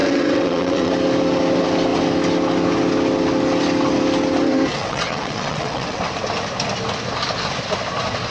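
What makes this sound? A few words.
steam train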